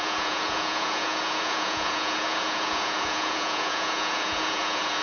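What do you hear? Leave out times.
Electric food processor running steadily at full speed, whipping garlic, oil and lemon juice into an emulsified toum garlic sauce.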